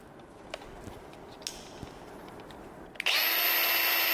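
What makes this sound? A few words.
angle grinder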